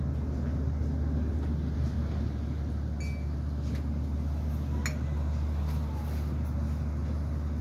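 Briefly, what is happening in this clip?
Passenger boat's engine running with a steady low drone, heard from the open deck, with a couple of light clicks.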